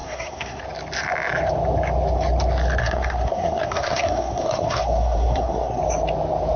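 Soft, faint crunching and scattered light clicks of hand-handling: clay figures being pressed down into clear slime strewn with sprinkles and beads.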